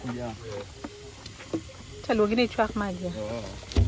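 People talking, with speech that cannot be made out, and a few short sharp pops from the wood fire burning in the brick kiln's firing tunnel.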